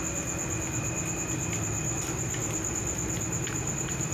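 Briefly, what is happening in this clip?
Crickets trilling steadily in a high, finely pulsing tone.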